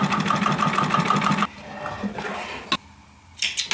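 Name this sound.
sewing machine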